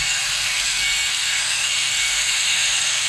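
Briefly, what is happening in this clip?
Landing-gear retract servo on a 3D-printed quadcopter whirring in one long, steady run as it slowly drives the gear, powered at 5 volts and running much better than at 6 volts, where it rubbed. A high mechanical whine with a couple of fixed tones, starting abruptly.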